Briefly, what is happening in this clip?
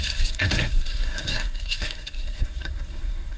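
A freshly caught bonito knocking and flapping inside a boat's plastic fish box, a few separate thumps with a wet, splashy sound, over a steady low rumble.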